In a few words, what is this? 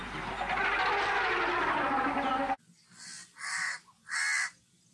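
crow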